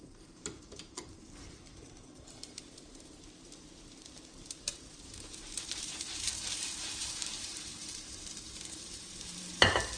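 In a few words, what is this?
frying food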